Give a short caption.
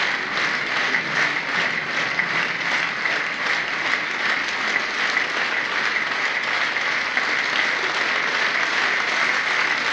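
A large audience applauding, a dense and steady clapping that holds without a break.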